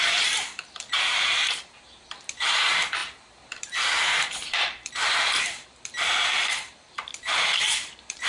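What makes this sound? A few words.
hand blender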